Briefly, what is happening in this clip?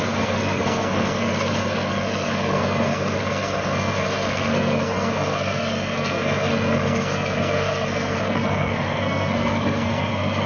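New Holland FX 450 self-propelled forage harvester and John Deere tractor engines running steadily while chopping corn silage and filling the trailer alongside, a loud continuous machinery drone with steady engine tones.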